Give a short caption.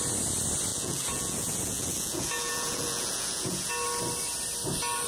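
Steam locomotive Tremont & Gulf #30 pulling its train past with a loud, steady hiss of steam venting from its open cylinder cocks. Beneath the hiss, the train rolls by with a low rhythmic beat.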